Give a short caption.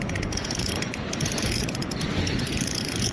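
Fishing reel being cranked, its gearing giving a fast run of fine mechanical clicks, as a lure is retrieved from a kayak.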